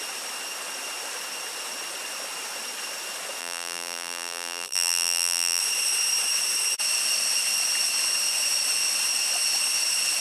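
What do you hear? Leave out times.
Tropical rainforest cicadas droning steadily at several high pitches.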